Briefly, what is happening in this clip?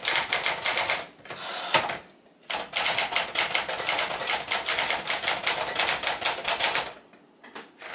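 Sears Tower Commander manual portable typewriter, built by Smith-Corona on its Sterling 5AX mechanism, being typed on quickly: a fast, continuous run of typebar strikes with a few short pauses.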